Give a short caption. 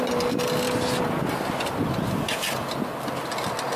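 Steel pointing trowel scraping and tapping against concrete ridge caps and roof tiles as flexible pointing mortar is pressed in and smoothed: irregular sharp clicks and short scrapes.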